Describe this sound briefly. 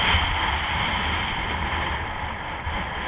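Skis sliding and scraping over hard groomed snow through a series of turns, the rush of the edges rising and falling with each turn, mixed with wind buffeting the camera microphone.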